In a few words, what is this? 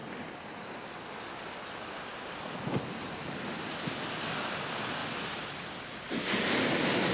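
ocean surf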